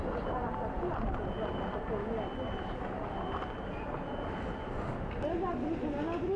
Centrum Handlowe Turzyn, Szczecin, Poland
Ambiance inside supermarket.